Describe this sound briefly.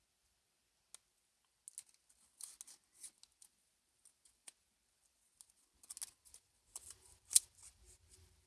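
Scissors snipping through folded paper in short, irregular snips with pauses between them.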